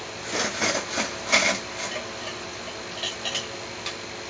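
A model locomotive being pushed and moved about by hand on a short test track: a handful of irregular scrapes and rattles of its metal wheels on the rails in the first two seconds, then a few faint clicks.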